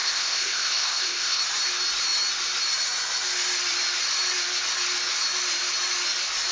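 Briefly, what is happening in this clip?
Handheld power drill spinning a foam scrubbing pad against a glass-ceramic cooktop, running steadily with a high motor whine over the hiss of the pad on the glass.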